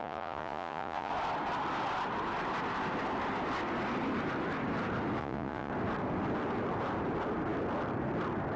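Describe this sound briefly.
F/A-18C Hornet's twin GE F404 turbofan engines at takeoff power during the takeoff roll and liftoff.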